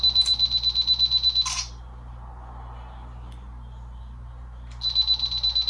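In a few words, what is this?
camera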